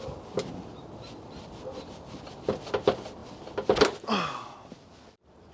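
Metal clicks, knocks and scraping as a stuck cap is worked off an old brake master cylinder held in a bench vise, with the loudest clatter about three and a half seconds in.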